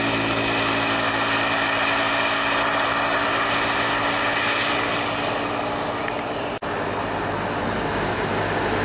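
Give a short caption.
Motor vehicles passing close by on a road, one after another.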